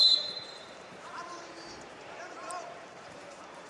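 A referee's whistle blown once, a short, high, steady blast of about half a second that restarts the wrestling bout, followed by a low murmur of arena crowd noise.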